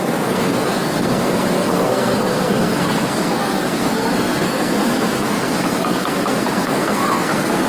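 Log flume ride's water rushing steadily through its channel.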